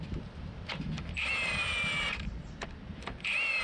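Impact gun run in two bursts of about a second each, spinning out cylinder head bolts on a 4G93 engine that were first broken loose by hand. Each burst is a whine that dips slightly in pitch, with a few sharp knocks before the first.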